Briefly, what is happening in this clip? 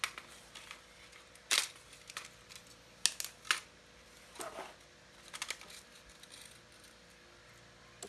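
Light clicks and taps from a telescopic fishing rod being handled and taken apart, its plastic butt cap and rod sections knocking against each other, a dozen or so scattered through the stretch.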